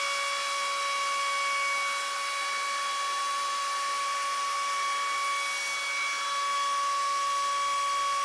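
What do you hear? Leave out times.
Handheld wood router mounted under a router table, running with a steady high whine while a board is fed over the bit on a finishing pass, cutting a groove with a rough, hissing wood-cutting noise.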